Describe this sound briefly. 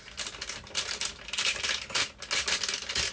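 Kitchen scissors snipping over a frying pan.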